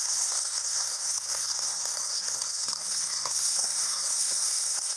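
Sliced shallots sizzling in hot oil in a kadai, freshly added over tempered cumin and mustard seeds: a loud, steady frying hiss. A few light clicks come from a perforated ladle stirring them.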